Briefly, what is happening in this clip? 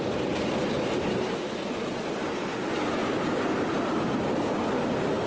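Diesel-electric freight locomotives passing close by with their engines running, giving way to the steady rumble and clatter of freight cars rolling over the rails.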